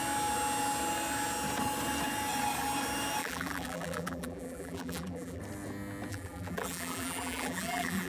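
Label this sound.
paper shredder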